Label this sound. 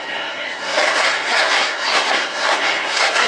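sandpaper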